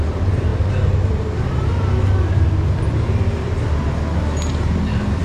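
A steady low mechanical hum, with a faint light metallic click about four and a half seconds in.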